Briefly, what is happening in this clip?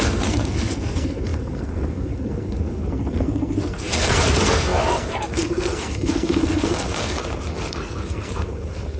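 Guinea pigs rustling through wood-shaving bedding and hay, faint.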